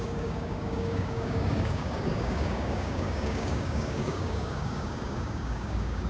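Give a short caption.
Traffic and road noise on a wet city street.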